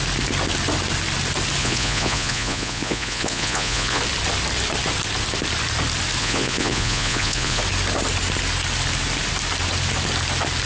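Steady rain falling: an even hiss with many separate drops tapping sharply and irregularly on a nearby surface, over a low steady rumble.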